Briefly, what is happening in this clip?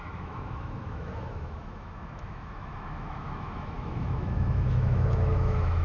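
A motor vehicle passing.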